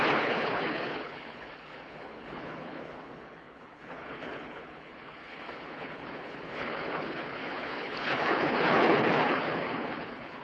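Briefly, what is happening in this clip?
Ocean surf breaking and washing up the beach in slow swells.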